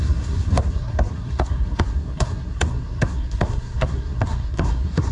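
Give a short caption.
Meat cleaver chopping cooked meat on a round wooden chopping block.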